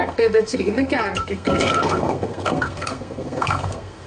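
Chunks of raw carrot tipped from a bowl into an empty Hawkins Contura Black hard-anodised pressure cooker, clattering and knocking against the pot for about two seconds from about halfway in.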